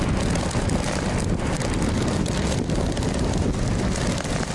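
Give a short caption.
Steady wind noise rushing and buffeting the microphone of a camera on a moving bicycle, with no clear breaks.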